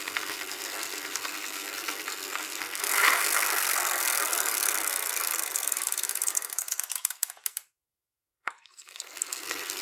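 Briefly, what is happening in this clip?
Bicycle being ridden, its rear freewheel's pawls clicking rapidly over a steady whir.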